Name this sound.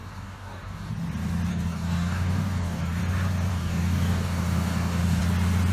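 pickup truck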